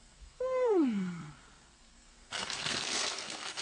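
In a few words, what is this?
plastic bag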